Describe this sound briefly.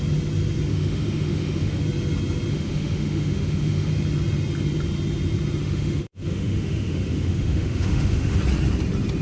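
Jet airliner cabin noise during final approach: a loud, steady roar of engines and rushing air with a low hum.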